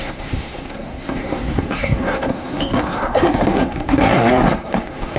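Large cardboard appliance box being tipped over and handled: scattered knocks and scrapes of cardboard, with a longer, louder scraping rustle about four seconds in.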